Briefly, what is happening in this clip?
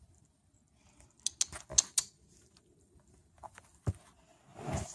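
Rustling and crackling of a blanket and clothing with scattered sharp clicks, in irregular bursts, as small kittens wriggle and claw in a lap.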